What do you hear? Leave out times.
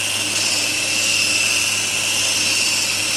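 Small radio-controlled model helicopter on a test stand spinning up.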